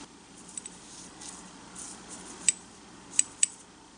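Metal tweezers clicking against a small ceramic dish as they press a tiny piece of pork into breadcrumbs: three sharp clicks in the second half, with fainter ones earlier.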